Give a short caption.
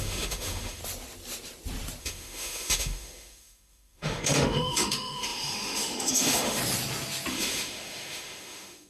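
ZREMB Osiedlówka passenger lift in motion.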